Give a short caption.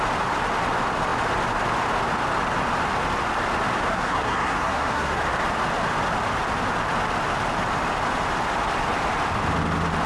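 Jet engines of an Airbus A330-300 at takeoff power, a steady roar as the airliner lifts off and climbs away.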